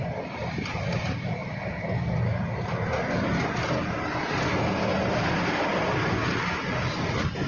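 Engine and road noise heard inside the cab of a moving BharatBenz 1617R truck. A steady low rumble swells louder about halfway through as a truck passes close by in the opposite lane, then eases.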